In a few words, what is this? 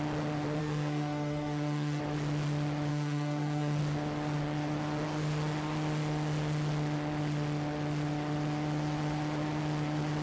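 RC plane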